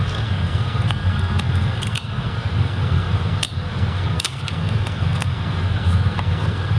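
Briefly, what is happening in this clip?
Small Phillips screwdriver working the screws that hold a laptop's graphics card, giving scattered light metallic clicks and ticks, over a steady low mechanical hum like a fan.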